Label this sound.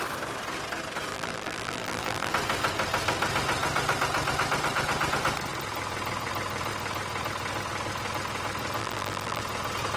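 tractor engine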